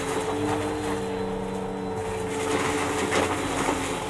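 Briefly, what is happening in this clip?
Upright vacuum cleaner running on a shag rug.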